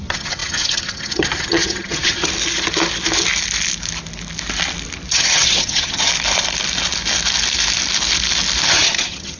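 Plastic bubble wrap crinkling and crackling as it is handled and pulled off a folding knife, busier and louder in the second half and stopping just before the end.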